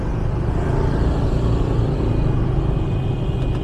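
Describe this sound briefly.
City street traffic: a steady vehicle engine hum with road noise.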